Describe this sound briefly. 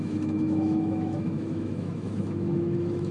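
Inside a 200 series Shinkansen train accelerating: a motor hum rising slowly and steadily in pitch over a rumbling running noise. Short bursts of wheel clatter come through several times.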